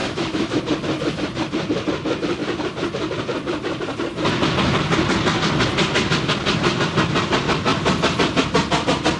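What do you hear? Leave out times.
Heavy B&O S-1 2-10-2 steam helper locomotives working hard upgrade, their exhaust chuffing in a fast, even beat over the rumble of the train.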